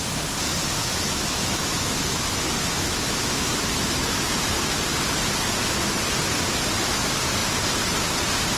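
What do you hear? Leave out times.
Kawada Todoroki Falls: a waterfall rushing loudly and steadily, heard close up from the rocks beside it.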